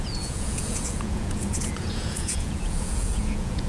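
Fingers rubbing and crumbling damp soil off a freshly dug lead bullet: faint scratching with a few small clicks over a low rumble.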